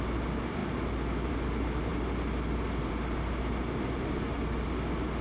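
Steady rushing noise of a flowing river, with a constant low rumble underneath.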